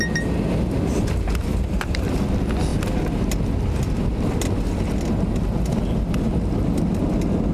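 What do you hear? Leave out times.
Airliner cabin noise during the landing rollout: a steady, loud rumble of the jet engines and the wheels on the runway with the ground spoilers raised, and occasional light rattles from the cabin.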